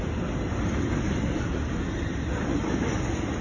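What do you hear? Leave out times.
Double-stack intermodal freight train cars rolling past with a steady, loud rumble of wheels on rail.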